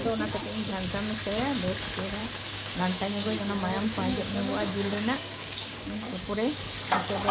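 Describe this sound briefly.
Chicken pieces sizzling in hot oil in an aluminium kadhai while a spatula stirs and turns them, scraping and clicking against the metal pan.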